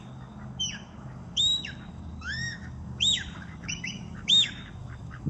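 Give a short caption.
Sheepdog handler's whistle commands.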